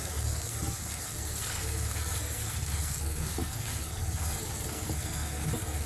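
Chicken liver cooking in oil in a nonstick frying pan, a steady soft sizzling and bubbling over a low rumble, with a few faint taps of a silicone spatula stirring.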